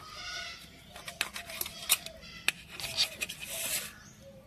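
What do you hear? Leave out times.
Knife cutting through a fried lentil-and-egg omelette on a stainless steel plate.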